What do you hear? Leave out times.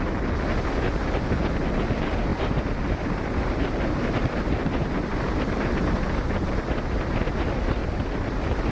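Steady wind rushing over the microphone on a cruise ship at sea, with the wash of the open sea beneath it; an even, unbroken noise with no distinct events.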